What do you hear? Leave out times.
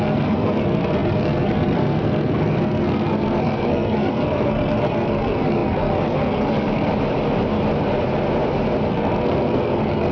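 Claas Lexion combine harvester running steadily under load while harvesting corn and unloading grain, heard from inside its cab: a loud, constant machine drone with a steady engine hum.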